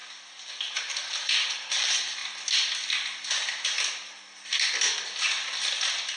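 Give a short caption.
Irregular light taps and clicks with rustling, from small objects being handled on a desk.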